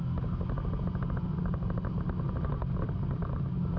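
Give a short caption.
ATV engine running under way on a rough dirt trail, its steady low drone mixed with rattling from the bumpy, rocky ground.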